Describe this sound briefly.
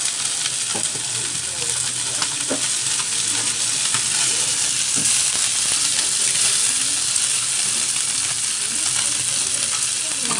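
Spice-coated fish pieces (bombil and surmai) shallow-frying in hot oil in a pan: a steady sizzle, with a few clicks from a metal spatula against the pan.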